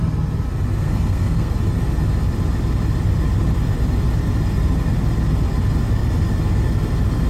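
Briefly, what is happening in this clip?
Helicopter in flight, heard from inside the cabin: a loud, steady drone of rotor and engine, heavy in the low end.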